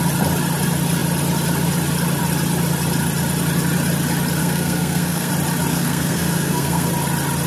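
Toyota Sienna minivan's engine idling steadily with the hood open.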